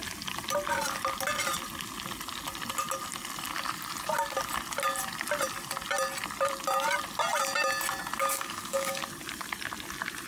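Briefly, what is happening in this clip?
Bacon and garlic sizzling and crackling in hot oil in an aluminium mess tin, with a metal ladle scraping and clinking against the tin as it is stirred.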